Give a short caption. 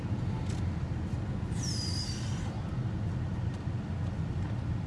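Steady low rumble of a car's engine and tyres on the road, heard from inside the cabin while driving.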